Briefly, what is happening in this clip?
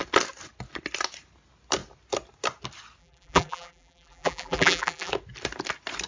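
Slime squished, poked and kneaded by hand, giving irregular sticky pops and crackles.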